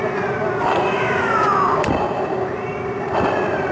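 A car's air-conditioning compressor pulley, spun by hand and freewheeling on its bearing, giving a whine that falls in pitch as it slows, over a steady hum; it is pushed again about two seconds in with a sharp click and the falling whine repeats. The noise marks a worn bearing inside the compressor pulley.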